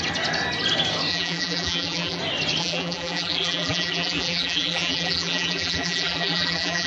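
Continuous dense chirping and chattering from a crowded cage of small birds, zebra finches and lovebirds, many calls overlapping at once. A thin steady high tone runs underneath.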